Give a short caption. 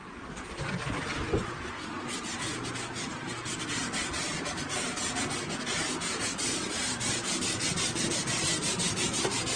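A cloth rag rubbed back and forth over a bare wooden board, wiping on wood stain, with a steady rasping swish.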